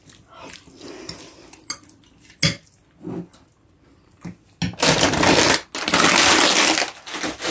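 A metal fork tapping and scraping in a ceramic bowl while eating, with a sharp click about two and a half seconds in. Near the end comes a louder stretch of rustling, crumpling noise lasting about three seconds.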